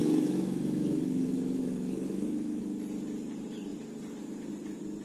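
Steady engine hum, loudest at the start and fading gradually over several seconds.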